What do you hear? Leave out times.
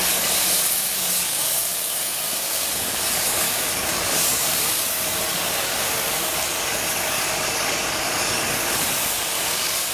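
Steady engine running at idle from tree-removal machinery, with an even hiss over it and no marked rise or fall in level.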